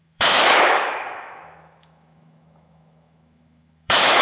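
Two shots from a Taurus 605 snub-nosed revolver firing .38 Special rounds, about four seconds apart. Each sharp report is followed by an echo that dies away over about a second and a half.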